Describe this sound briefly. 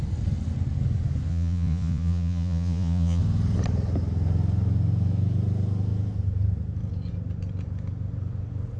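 Cat purring steadily and loudly close to the microphone while being stroked: a contented purr.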